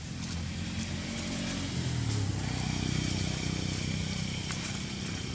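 A motorcycle engine running, growing louder over the first two seconds or so and then easing off a little.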